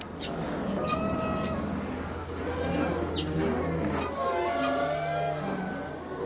Sandtorhafen/Traditionsschiffhafen Am Sandtorkai, Hamburg, Deutschland - Schwimmstege in Wind und Welle
March 2012